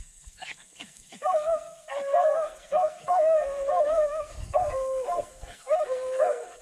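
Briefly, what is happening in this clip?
Hunting hounds baying on a rabbit's trail.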